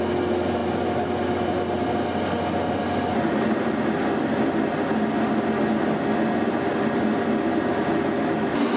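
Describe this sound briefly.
Steady machinery drone of a cargo ship.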